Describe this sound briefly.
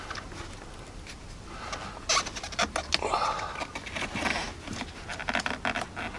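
Rubber door-wiring boot being worked by hand around its plastic mount in a truck's door pillar.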